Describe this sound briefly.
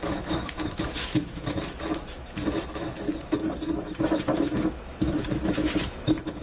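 Dried corn kernels being ground in a volcanic-stone molcajete: the stone pestle is pushed and turned against the bowl in repeated strokes, crunching and grating the kernels into coarse cornmeal. A steady low hum runs underneath.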